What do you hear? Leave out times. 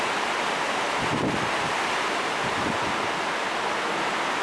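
Steady rushing noise.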